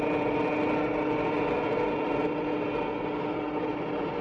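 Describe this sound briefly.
Heavy machinery's diesel engines running hard at steady high revs, with an even whine over the engine note, as a tracked excavator works its way through deep mud.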